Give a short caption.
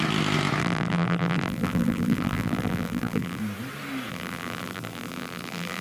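Rally car engine at full throttle.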